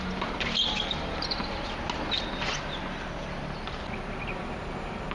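Tennis ball struck by rackets during a rally on a hard court: a few sharp pops in the first half, the sharpest about two seconds in, with short high squeaks in between.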